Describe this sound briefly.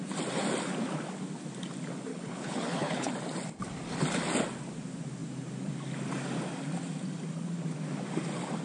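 Small waves washing onto a sandy beach.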